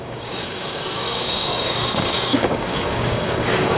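A WoodRiver #5-1/2 bench plane taking a full-width shaving along the edge of a red oak board. The blade's cutting makes a hiss that grows louder and stops sharply about two and a half seconds in, with a light knock of the plane around then.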